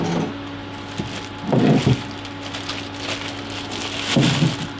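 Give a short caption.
Plastic wrapping crinkling and rustling, with a few knocks, as a plastic-bagged liquid-cooler radiator is handled and lifted from its packaging; three separate bouts of noise.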